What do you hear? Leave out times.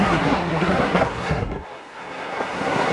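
Kintetsu limited express train running through a station at speed, its wheels clattering rhythmically over the rail joints.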